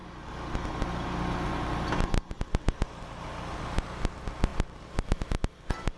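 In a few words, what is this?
car hood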